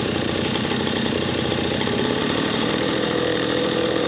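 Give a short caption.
Red Max EB7001 backpack leaf blower's freshly rebuilt two-stroke engine catching on a cold pull-start and running at a steady idle.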